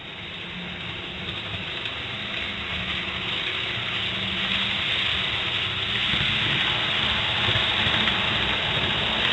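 Kato N gauge Eurostar model train running along the track, a steady whir of motor and wheels on rail that grows louder as it approaches and passes.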